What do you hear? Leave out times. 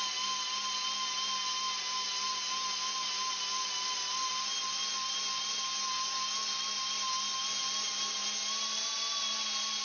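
Air-powered die grinder with a green abrasive disc, cleaning rust and dirt off cast iron.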